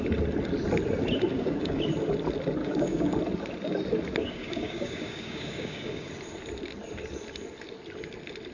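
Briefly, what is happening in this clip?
Underwater gurgling and bubbling.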